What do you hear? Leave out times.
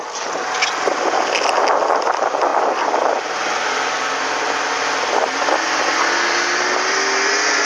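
Snowmobile engine running at speed, heard from the rider's seat with heavy wind rush over the microphone.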